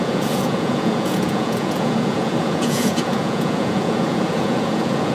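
Steady rushing noise of airflow and engines on a Boeing 737 flight deck in the initial climb, with a few brief hissy bursts on top.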